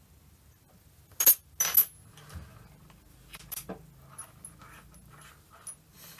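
Small thin aluminum wrenches being set down on a workbench and shuffled into a row: two sharp metallic clinks about one and a half seconds in, then lighter taps and clicks as they are arranged.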